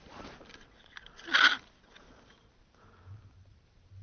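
Handling noise as the angler reaches for the jigging line: a rustle, then a brief loud scrape about one and a half seconds in.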